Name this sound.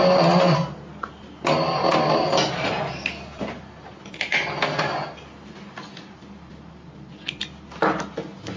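sewing machine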